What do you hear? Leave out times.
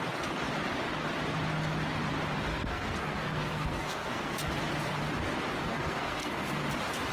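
Shallow sea surf washing in over a flat sandy beach, a steady hiss of water.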